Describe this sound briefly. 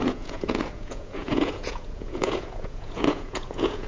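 Crispy potato sticks being bitten and chewed close to the microphone: a steady run of sharp crunches.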